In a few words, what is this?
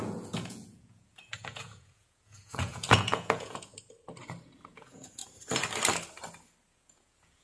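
desoldering gun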